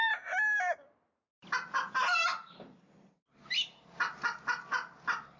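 Chickens: a rooster crows at the start and again about one and a half seconds in, then short clucking calls repeat through the rest.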